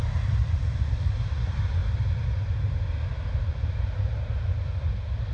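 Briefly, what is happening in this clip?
Wide-body jet airliner's engines rumbling as the aircraft moves away, fading steadily.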